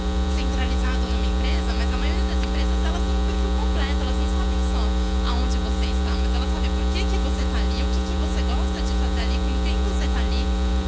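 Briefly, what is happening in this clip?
Loud, steady electrical mains hum with a long stack of evenly spaced overtones, holding constant, with faint scattered crackles.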